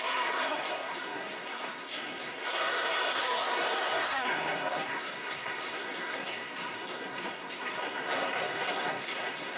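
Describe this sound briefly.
Train cars rolling past, wheels clacking and rumbling on the rails, while the train's multi-chime air horn sounds several blasts.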